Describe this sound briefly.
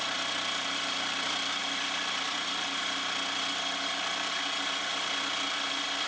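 Milling machine running steadily, its spindle turning a large milling cutter as the table feeds a metal part under it to mill a flat face.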